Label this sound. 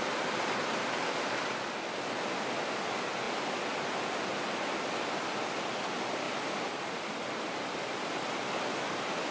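rain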